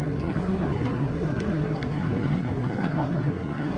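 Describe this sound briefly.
Steady engine and airflow noise inside the cabin of a jet airliner descending on its landing approach.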